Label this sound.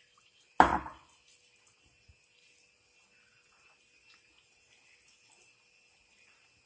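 pouring water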